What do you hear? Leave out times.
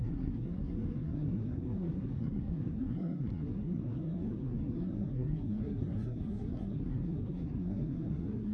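Boeing 787 Dreamliner cabin noise in flight: the steady, deep rushing hum of the engines and airflow, heard from a passenger seat.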